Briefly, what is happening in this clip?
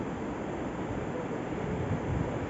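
Steady wash of sea surf breaking on a sandy beach, with wind buffeting the microphone.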